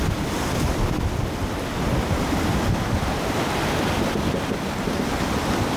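River rapids rushing and churning, with wind buffeting the microphone in uneven low rumbles.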